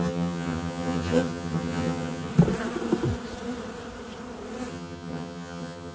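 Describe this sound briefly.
Buckfast honeybees humming steadily around an opened hive that is being disturbed for cleaning. A few short knocks.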